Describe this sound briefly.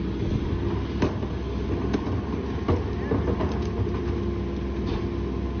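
Mack LE rear-loader garbage truck running steadily with a low drone and a steady hum, with scattered knocks and clatter as wheeled trash carts are tipped into its rear hopper by hand.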